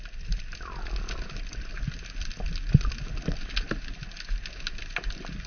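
Underwater ambience on a diver's camera: a steady crackle of scattered clicks, with a few low knocks and a short falling whistle about half a second in.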